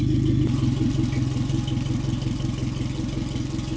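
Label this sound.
outboard engine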